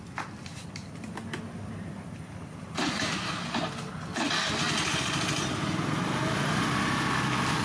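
A small motor scooter's engine: a few sharp clicks and knocks about three to four seconds in, then the engine starts and runs steadily, growing louder for a couple of seconds before holding level.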